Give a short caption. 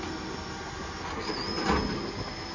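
Automated side-loader recycling truck working a row of wheelie bins: the engine runs while the arm grabs, lifts and tips the bins, and the load of recyclables crashes into the hopper.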